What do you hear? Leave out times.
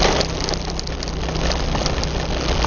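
Riding at speed on a motorcycle: heavy wind rushing and buffeting on the microphone over the steady low running of the bike's engine.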